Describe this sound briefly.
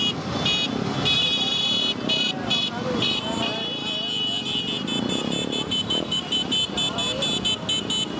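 Many small motorcycles running together at low speed in a crowded motorcade.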